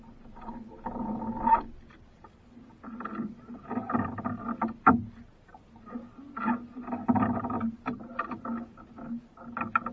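Water sloshing and slapping against the hull of a small wooden outrigger canoe, coming in irregular bursts a second or two long, with a sharp knock about five seconds in.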